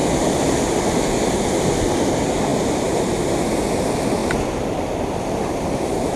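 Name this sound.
rushing water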